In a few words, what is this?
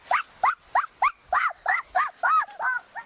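animal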